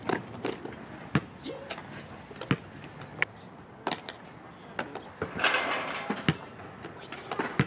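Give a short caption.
Basketball being dribbled on an asphalt court: a long run of sharp, irregularly spaced bounces.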